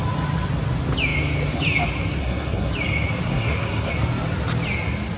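A bird calling, about six short falling chirps in loose groups, over a steady low rumble of outdoor background noise.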